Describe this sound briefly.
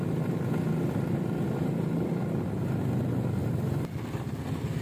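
Motorcycle engine running steadily while riding along a road.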